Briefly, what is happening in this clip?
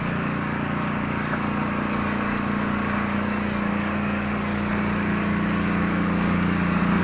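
Pressure washer engine running steadily, with the hiss of water spraying from a rotary surface cleaner scrubbing concrete.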